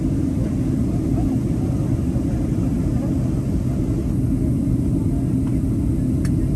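Steady low roar of an airliner in flight, heard inside the cabin at a window seat: engine and airflow noise. A faint click near the end.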